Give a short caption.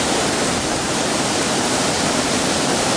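Waterfall cascading over rocks: a steady, loud rush of falling and splashing water.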